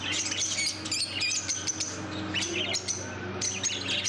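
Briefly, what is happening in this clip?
Many caged small parrots, lovebirds and budgerigars, chirping and squawking at once in quick, overlapping calls, over a steady low hum.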